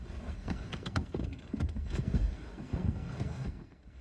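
Rustling and irregular soft knocks and clicks of a person moving about inside a car, clothing brushing and bumping against the seats and centre console.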